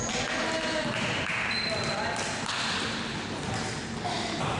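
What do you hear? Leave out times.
Basketball bouncing and thudding on a hardwood gym floor during a youth game, with players' and spectators' voices echoing in a large gym hall.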